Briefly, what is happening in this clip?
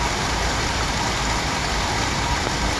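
Small rock waterfall splashing steadily into a shallow garden pond, an even rushing of falling water.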